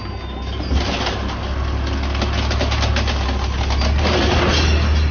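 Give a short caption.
2011 Autocar refuse truck's engine running with a steady low hum.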